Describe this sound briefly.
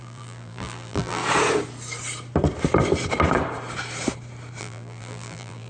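Framing lumber being handled and fitted.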